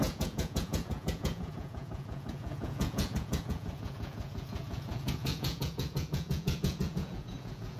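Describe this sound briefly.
Venn-Severin single-cylinder two-stroke hot bulb diesel engine of about 1,000 cubic inches, circa 1925, running after start-up with a rapid, even exhaust beat that swells and eases in loudness.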